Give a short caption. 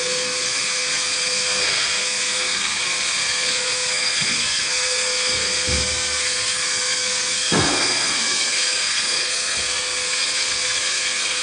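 Handheld electric disinfectant fogger running steadily: a constant hiss of spraying mist over a steady motor tone.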